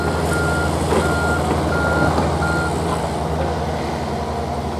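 Mini excavator's diesel engine running steadily under load, with its travel alarm beeping about twice a second; the beeping stops about three seconds in while the engine keeps running.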